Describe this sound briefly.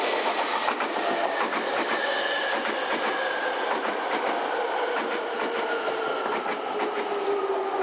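Hankyu 3300 series electric train's traction motors making a loud whine that falls steadily in pitch as the train slows past. The wheels click over rail joints underneath.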